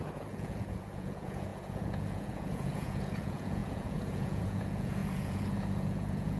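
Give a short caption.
A boat's motor running steadily under way, with water rushing past the hull and wind on the microphone.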